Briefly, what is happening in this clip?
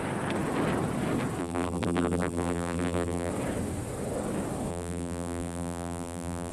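A low rumbling noise bed with a few faint ticks.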